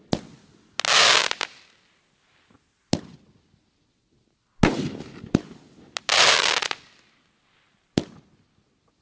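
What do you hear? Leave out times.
500-gram Noisy Boys firework cake firing, alternating rotating mines and aerial breaks.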